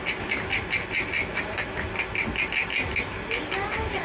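A wooden stir stick scraping round a small plastic cup while it mixes epoxy resin with white pigment paste: quick, even scraping strokes, about four or five a second.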